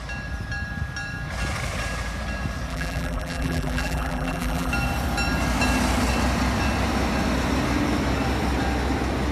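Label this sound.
passenger train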